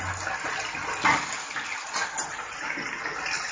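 Chicken skin deep-frying in hot oil in a saucepan: a steady sizzle and bubbling, with one sharp pop a little over a second in.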